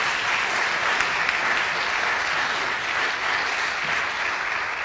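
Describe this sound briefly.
Audience applauding.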